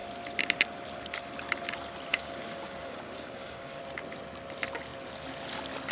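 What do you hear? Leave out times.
Lakeshore ambience: a steady hiss of breeze and water with scattered faint clicks, under the faint steady drone of a distant motorboat engine.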